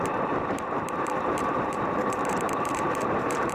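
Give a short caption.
Wind rushing over the microphone of a camera mounted on a road bike descending at about 35 mph in a racing group, with the tyres running on asphalt. A faint steady tone sits under the rush, with light scattered rattling clicks.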